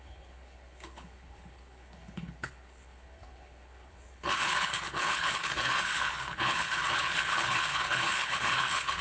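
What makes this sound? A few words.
blender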